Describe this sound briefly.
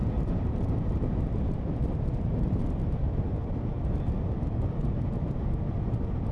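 Motorcycle riding at steady road speed: heavy wind rush buffeting the helmet or bike-mounted microphone, with engine and road noise underneath.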